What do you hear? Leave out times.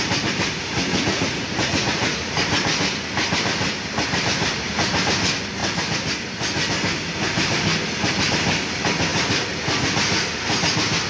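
A long freight train of covered wagons passing close by at speed, its wheels clattering rhythmically over the rail joints.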